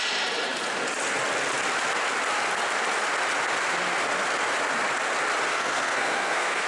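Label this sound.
crowd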